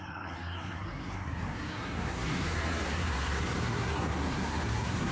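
A road vehicle driving past, its engine and tyre noise swelling to a peak about three to five seconds in and then easing off.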